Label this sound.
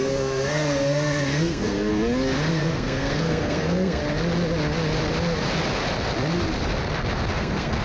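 dirt bike engine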